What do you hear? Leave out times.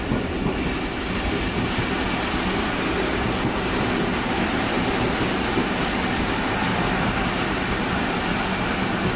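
PHA-20 diesel locomotive running at speed: a steady engine drone under wheel-on-rail clatter and running noise, unbroken throughout.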